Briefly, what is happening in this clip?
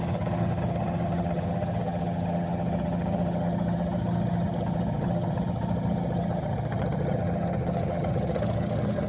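1972 MV Agusta 500 three-cylinder racing engine, on open megaphone exhausts, running loud at a steady fast idle.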